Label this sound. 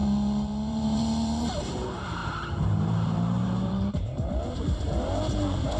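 car engine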